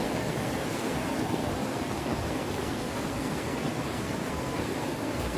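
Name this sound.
ambient noise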